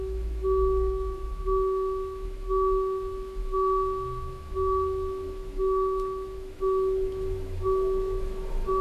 kautenbach, railroad crossing
At the gates of a railroad crossing close to the station. The warning signal as the gates close and a train passing by slowly.
At the end a kind of mysterious sound evolution by the long electric wires.
Kautenbach, Bahnübergang
An den Bahnschranken nahe des Bahnhofs. Das Warnsignal beim Schließen der Schranken und ein Zug, der langsam vorbeifährt. Am Ende ein mysteriöses Geräusch bei den langen elektrischen Drähten.
Kautenbach, passage à niveau
Sur un passage à niveau avec barrières proche de la gare. Le signal d’alerte indique que les barrières se ferment et un train passe à faible vitesse. À la fin, une sorte de bruit mystérieux qui se propage sur les long fils électriques.
Project - Klangraum Our - topographic field recordings, sound objects and social ambiences
Kautenbach, Luxembourg, 9 August 2011